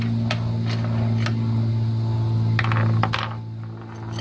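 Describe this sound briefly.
Metal lug nuts clinking as they are spun off the wheel studs by hand and rattle together in the palm.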